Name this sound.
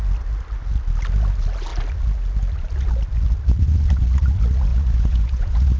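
wind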